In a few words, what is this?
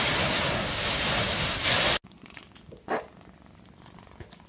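leaves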